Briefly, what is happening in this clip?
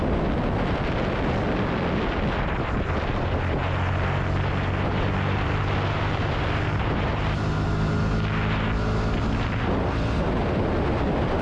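Motorcycle engine running at road speed, heard from the rider's seat under heavy wind rush on the microphone; the engine note shifts up and down a few times.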